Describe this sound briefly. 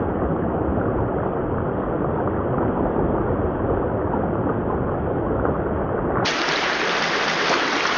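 Steady rush of a shallow, riffling creek, muffled with a low rumble.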